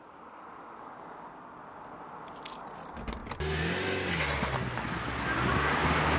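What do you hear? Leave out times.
A quiet, steady car hum with a few sharp clicks.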